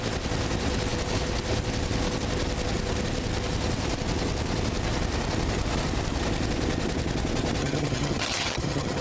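Helicopter in flight heard from inside the cabin: steady rotor and turbine noise with a rapid rotor beat and a constant whine. A brief burst of noise about eight seconds in.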